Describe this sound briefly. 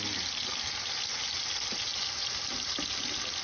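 Pot of sliced shallots and turmeric in hot liquid cooking on a gas burner, giving a steady, even hiss of simmering and sizzling, with a few light ticks.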